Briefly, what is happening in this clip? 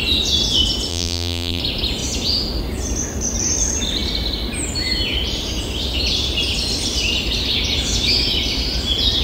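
A dense chorus of many small birds chirping and twittering without a break, over a steady low rumble.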